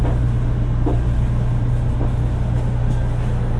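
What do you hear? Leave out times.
Steady low hum inside a 500 Series Shinkansen car.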